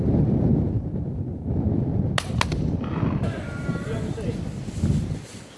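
Low, steady wind rumble on the microphone, broken about halfway through by two sharp cracks a quarter of a second apart.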